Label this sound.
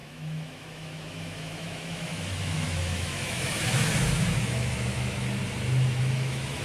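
vehicle engine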